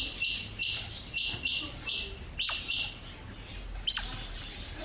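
Female quail calling: a quick run of short, high notes, mostly in pairs, over about three seconds, with a sharp falling note twice and fainter calls near the end.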